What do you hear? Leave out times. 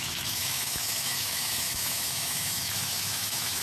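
Chopped onion sizzling in hot mustard oil with cumin seeds in a kadhai.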